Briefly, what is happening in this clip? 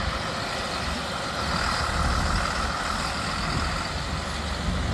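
Diesel engines of two John Deere tractors and a semi truck working hard together as they try to pull the mired trailer out of deep mud, a heavy steady rumble.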